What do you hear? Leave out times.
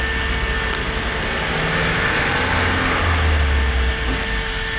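Non-stop buzzing held at one steady pitch over the low running rumble of the garage's air compressor.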